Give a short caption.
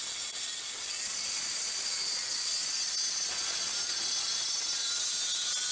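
Corded electric jigsaw running steadily, its blade sawing through the wooden top of a box to cut out a round hole.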